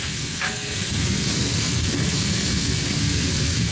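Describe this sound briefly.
Pork intestines sizzling on a flat-top griddle. A metal spatula stirs and chops them, clacking and scraping against the griddle now and then.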